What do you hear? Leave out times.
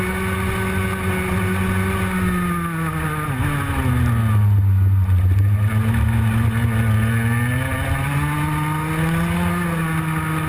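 Go-kart engine heard close up from the kart.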